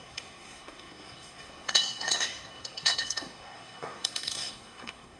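Steel hand tools clinking: a long socket extension with a Torx bit knocking against metal, with two bright ringing jingles about one and a half and two and a half seconds in and a softer scrape a little later.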